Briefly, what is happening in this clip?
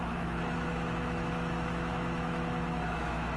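Truck-mounted mobile crane's diesel engine running steadily with a deep rumble while the crane holds a suspended precast concrete girder segment on its hook.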